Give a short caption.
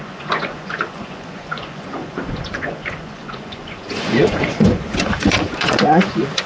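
Boat trolling motor humming steadily in two spells.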